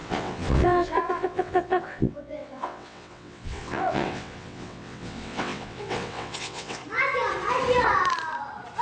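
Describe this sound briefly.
Bubble wrap being popped by hand: many sharp little pops at irregular intervals, mixed with the crinkle of plastic packaging. Children's voices break in now and then.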